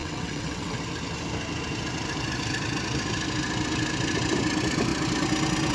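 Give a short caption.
Indian Railways WDS-6 diesel shunting locomotive running as it passes slowly.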